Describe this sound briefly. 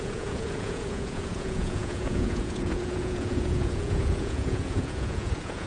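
Heavy rain falling steadily on a car, heard from inside.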